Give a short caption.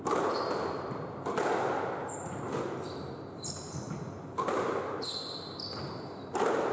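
A continuous squash rally.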